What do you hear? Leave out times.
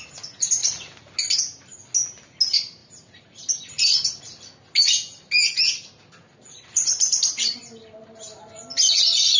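Lovebirds chattering.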